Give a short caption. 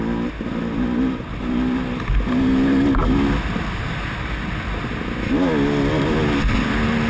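Dirt bike engine revving up and falling back in repeated throttle bursts while riding a trail.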